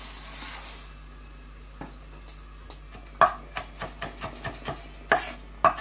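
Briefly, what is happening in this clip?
Kitchen knife chopping onion on a wooden bamboo cutting board.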